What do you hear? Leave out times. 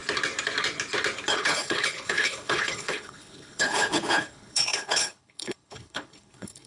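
A spoon scraping and clinking against a frying pan as fried vegetables are scraped out of it into a soup pot.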